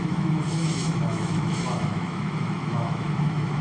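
Steady low hum throughout, with a few short, faint scratches of a marker writing on a whiteboard in the first two seconds.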